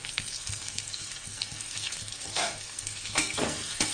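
Freshly added sliced onions sizzling in hot oil in a metal kadai, with a few sharp scrapes and knocks in the second half as a spatula goes into the pan.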